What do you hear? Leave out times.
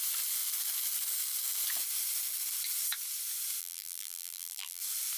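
Beef slices sizzling steadily on a small tabletop grill.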